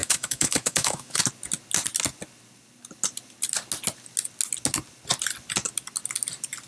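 Typing on a computer keyboard: a quick, irregular run of keystroke clicks with a short pause about two seconds in.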